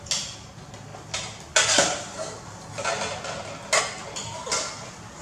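Metal spoons clinking and scraping against a stainless steel pot and a plate as porridge is spooned out, in a series of sharp clinks about one or two a second.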